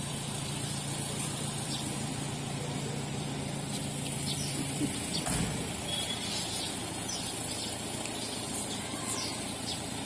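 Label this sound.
hum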